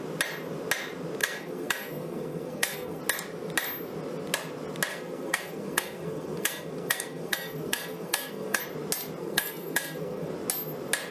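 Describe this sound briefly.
Hand hammer striking a red-hot 5160 spring-steel knife blade on an anvil, forging it to shape.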